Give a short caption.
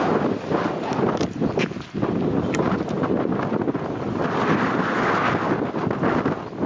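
Wind buffeting the camera microphone, rising and falling in uneven gusts.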